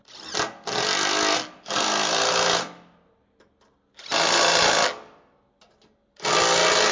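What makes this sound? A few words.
impact driver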